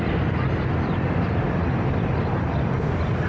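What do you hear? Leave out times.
Twin Pratt & Whitney Canada PW306C turbofans of a Cessna 680 Citation Sovereign running steadily at low power as the jet rolls out and taxis after landing.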